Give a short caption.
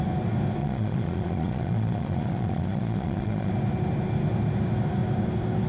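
Cabin noise of a Boeing 767-300ER heard from a window seat over the wing: its General Electric turbofans running at low power, a steady low rumble and hum, while the plane taxis and holds before takeoff.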